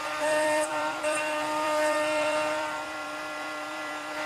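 Stepcraft M1000 CNC router's spindle running with a steady whine while its spiral bit mills joinery into plywood, with two brief bursts of cutting noise in the first second and a half.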